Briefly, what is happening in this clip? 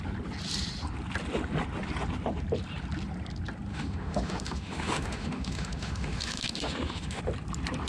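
Water lapping against the hull of a small fishing boat over a steady low rumble, with scattered light ticks and knocks.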